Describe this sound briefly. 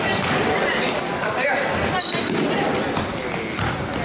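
Basketball game sounds in a gymnasium: the ball bouncing on the hardwood floor, with shouting voices, echoing in the large hall.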